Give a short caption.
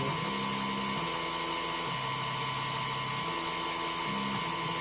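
Denford Triac CNC milling machine machining an aluminium part.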